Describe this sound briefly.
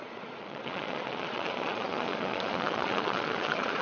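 Ocean surf breaking and the wash running up over the sand close by, a continuous rush.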